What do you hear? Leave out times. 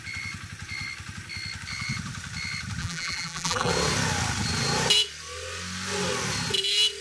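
Hi Speed CD-70 motorcycle engine running with no battery or capacitor connected.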